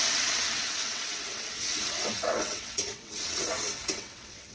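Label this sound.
batter sizzle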